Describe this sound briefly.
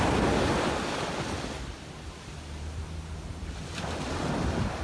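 Small surf breaking and washing up a sandy beach.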